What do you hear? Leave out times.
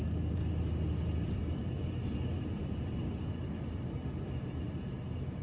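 Cabin noise of an Embraer ERJ-145 during its takeoff roll, liftoff and initial climb. The twin rear-mounted Rolls-Royce AE 3007 turbofans run at takeoff thrust as a loud, steady low rumble.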